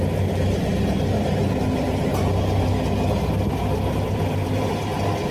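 Hydraulic press's motor-driven pump running with a steady low hum while the ram bears down on a bush fitted to a truck front axle; a couple of faint clicks.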